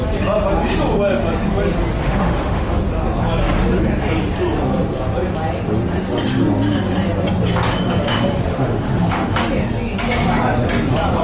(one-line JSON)
{"title": "Paris, France - Paris café", "date": "2019-01-02 15:00:00", "description": "Traveling through Paris, we made a stop into a quiet bar. Calm sounds of tourists ans the barman making some coffee.", "latitude": "48.85", "longitude": "2.35", "altitude": "35", "timezone": "Europe/Paris"}